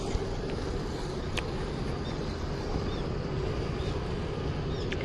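Rural outdoor ambience: a steady low background with a few faint, short bird chirps and a single sharp click about one and a half seconds in.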